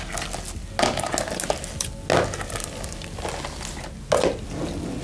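A clear plastic tub knocking and scraping against a tabletop in a handful of sharp knocks, one at the start, one about half a second in, a loud one near the middle and a quick double knock near the end, as thick clear slime is tipped out of it onto a pile of bingsu beads.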